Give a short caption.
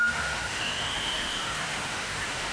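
Songbirds chirping and whistling in short, scattered calls over a steady soft hiss.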